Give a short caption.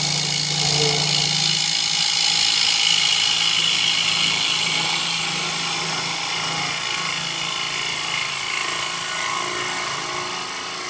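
Bowl gouge cutting into a spinning cherry bowl on a wood lathe: a steady, loud hiss of wood being peeled off as shavings, with the lathe humming underneath.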